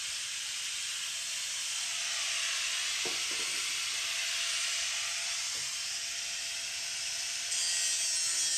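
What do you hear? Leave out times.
Electric angle grinder with a cutting disc cutting through the thin galvanized steel wall of a bucket.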